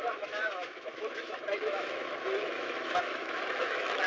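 People's voices talking over a dense, noisy background, with a sharp knock about three seconds in.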